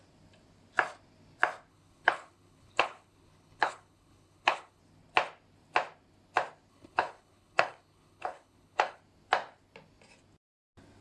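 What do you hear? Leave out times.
A chef's knife cutting a pickled cucumber on a wooden cutting board, the blade knocking on the wood with each cut. The first cuts are slow and widely spaced.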